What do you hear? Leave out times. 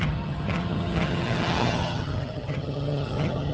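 Motorcycles riding past one after another, their engine notes rising and falling with throttle and gear changes. The sound switches abruptly from one bike to the next several times.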